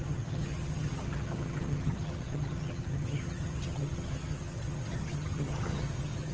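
Bass boat's bow-mounted electric trolling motor running with a steady low hum, with a few faint ticks and clicks on top.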